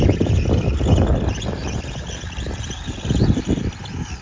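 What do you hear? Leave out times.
Motor of a SkyRC SR5 1/4-scale electric RC dirt bike whining, with a gusty low rumble underneath.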